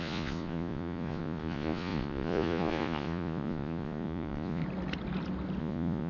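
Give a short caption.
Water splashing in two bouts as a hooked flathead catfish thrashes close beside a boat during the fight, over a steady low hum.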